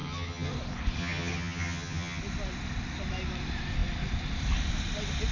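Low rumbling wind noise on the microphone, with faint, scattered voices from players and spectators across the field.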